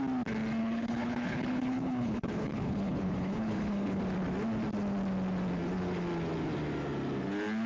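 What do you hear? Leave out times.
Two-stroke Aprilia sport motorcycle engine heard from the rider's seat under wind noise, its revs rising and falling through the ride.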